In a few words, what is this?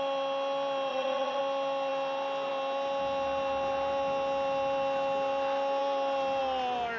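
commentator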